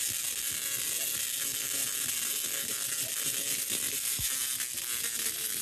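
Tesla coil firing, its arcs discharging with a harsh, steady buzz and crackle.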